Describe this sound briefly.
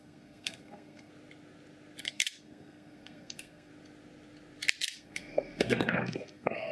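Hand screwdriver driving screws to refit the amplifier panel on a subwoofer enclosure.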